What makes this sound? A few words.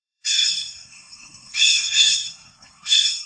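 animal call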